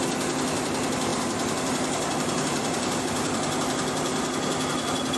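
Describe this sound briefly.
Multi-head Barudan embroidery machine running, its many heads stitching at once in a steady mechanical rattle over a low hum.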